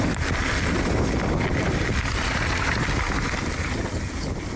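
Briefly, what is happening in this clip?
Wind rushing over an action camera's microphone as a mountain bike rolls down a gravel trail, with the rumble and small knocks of the tyres on the stones.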